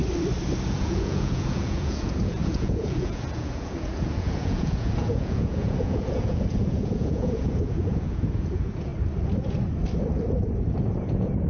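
Wind buffeting the microphone of a helmet-mounted camera while riding a bicycle, a steady low rumble that does not let up.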